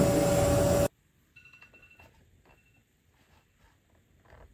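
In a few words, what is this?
vacuum cleaner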